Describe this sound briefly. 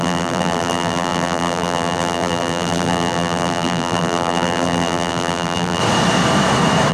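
Embraer E175's twin General Electric CF34 turbofans running at taxi power as the jet rolls close by: a steady rush with a high whine on top.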